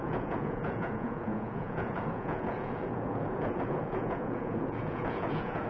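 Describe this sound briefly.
Yellow Seibu electric commuter train passing close by, its wheels running loudly on the rails.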